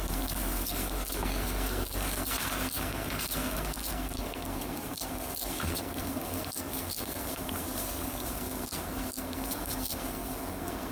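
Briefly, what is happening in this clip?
A tabby cat licking and smacking at a squeeze tube of lickable cat-treat paste, making many short, irregular clicks.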